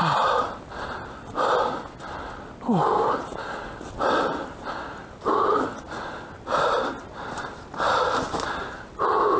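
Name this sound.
breathing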